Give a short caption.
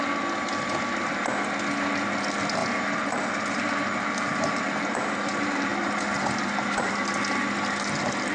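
Sunderland gear planer running as its rack-type cutter planes the teeth of a spur pinion under a stream of cutting oil. The mechanical running noise of the gearing and mechanism is continuous, over a steady hum, with a sharp click now and then.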